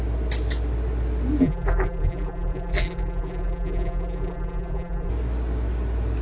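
Eating sounds of someone eating braised pork and rice by hand: a few scattered short clicks of chewing, mouth and fingers on the plate, over a steady low hum that runs throughout.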